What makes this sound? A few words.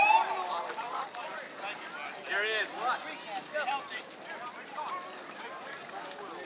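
siren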